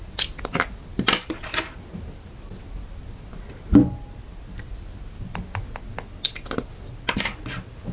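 Small plastic glitter jars being handled: scattered light clicks and taps in two clusters, with one much louder knock about four seconds in.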